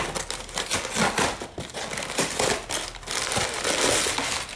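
A cardboard mailer box being torn open along its strip, then crinkly brown kraft packing paper crumpled and pulled aside: a dense run of crackles, rips and rustling, loudest near the end.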